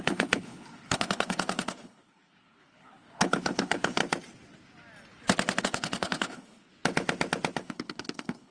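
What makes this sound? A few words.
machine gun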